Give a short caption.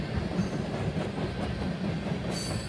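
Tank cars of a freight oil train rolling past at steady speed: a continuous rumble and clatter of steel wheels on the rails.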